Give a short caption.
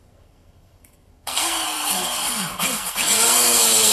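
A few short noisy bursts.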